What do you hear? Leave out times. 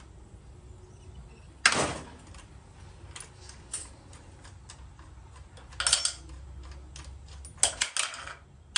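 Scattered clicks and metallic knocks of parts and tools being handled at a miter saw's blade arbor.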